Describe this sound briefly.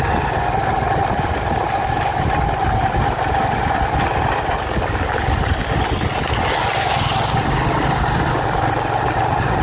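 Engine of a vehicle travelling on a gravel road, running steadily with a constant tone over heavy wind and road rumble.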